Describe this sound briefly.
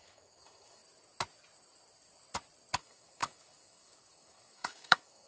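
Machete chopping into a section of bamboo: seven sharp chops at uneven intervals.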